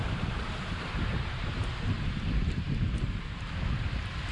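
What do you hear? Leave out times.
Traffic at a city intersection, with wind rumbling on the microphone.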